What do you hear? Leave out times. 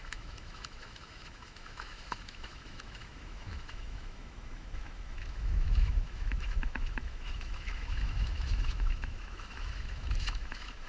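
Water lapping and splashing, with a hooked fish thrashing at the surface in short sharp splashes now and then, over a low rumble of wind on the microphone.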